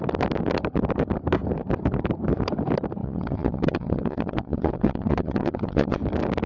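Wind buffeting the microphone of a camera riding on a mountain bike going fast down a dirt forest trail, over a steady rumble of tyres on the ground. Frequent sharp rattles and knocks come from the bike jolting over bumps.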